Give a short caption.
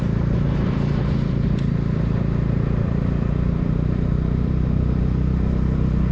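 Bajaj Dominar 400's 373 cc single-cylinder engine and exhaust running steadily while the bike cruises at low speed, around 34 km/h.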